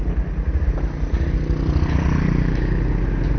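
Honda Verza 150's single-cylinder four-stroke engine running while riding, chugging at low revs and then pulling harder with rising pitch after about a second and a half. It runs on thick Mesran B diesel engine oil, which the owner credits with a smooth engine sound.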